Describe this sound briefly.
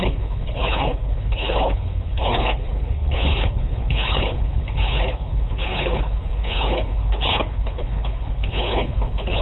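Hand file scraping across the spine of a steel balisong knife blade, cutting rope-pattern filework.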